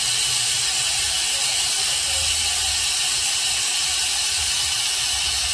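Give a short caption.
Gas brazing torch flame hissing steadily while it heats the copper refrigerant pipe joints at a refrigerator compressor.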